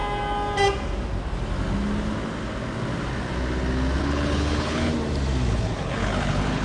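A car horn sounds in one steady honk of about a second near the start, over dense city traffic. Car engines then run and rise in pitch as cars pull through the intersection, over a constant low road rumble.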